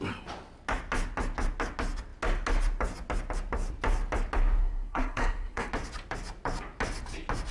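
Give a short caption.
Chalk writing on a blackboard.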